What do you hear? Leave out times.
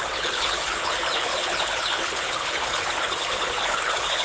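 Water cascading over rocks: a steady rush of a small waterfall and stream.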